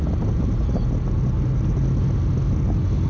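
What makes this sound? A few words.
car interior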